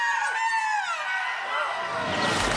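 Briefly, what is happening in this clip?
A man screaming in fright.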